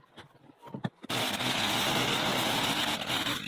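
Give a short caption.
A few scattered clicks and knocks.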